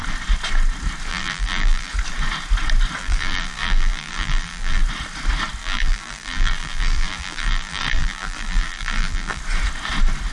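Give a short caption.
Footsteps of a walker on a gravel-and-tarmac track: a steady rhythm of low thuds and light crunches, one with each stride.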